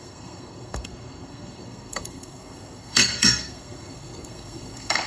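Glass pan lid and nonstick frying pan clinking and knocking as the lid is handled: a soft knock about half a second in, two sharp ringing clinks a quarter-second apart just past halfway, and a lighter clink near the end.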